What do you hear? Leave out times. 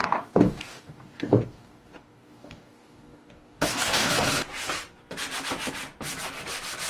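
Weathered barn wood being sanded by hand: quick, rough scrubbing strokes.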